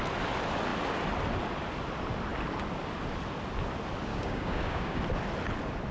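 Wind buffeting the microphone over a steady wash of sea and surf, with a few faint ticks.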